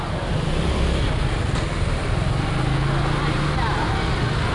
卓蘭鎮公有零售市場, Miaoli County - Walking in the market area
Walking in the market area, vendors peddling, Binaural recordings, Sony PCM D100+ Soundman OKM II